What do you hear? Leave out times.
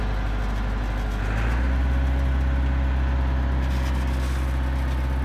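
Massey Ferguson 274 four-wheel-drive diesel tractor engine running with a deep, steady drone.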